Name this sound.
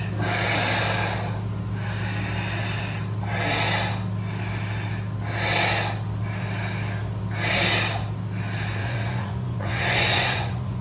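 breathing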